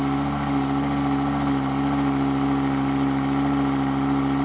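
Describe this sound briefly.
Lamborghini Gallardo Superleggera's 5.0-litre V10, with straight test pipes in place of its catalytic converters, starting.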